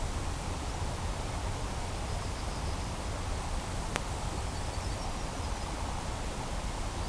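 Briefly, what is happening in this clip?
Steady outdoor background noise, a rushing hiss with a strong low rumble like wind on the microphone.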